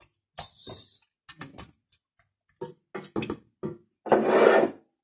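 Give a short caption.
Wooden spoon stirring in a stainless steel cooking pot, knocking against the pot in a string of short, irregular knocks.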